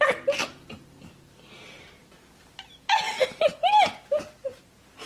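A woman's wordless voice sounds, soft laughter and delighted exclamations: a brief burst near the start, then past the middle a run of rising and falling vocal sounds.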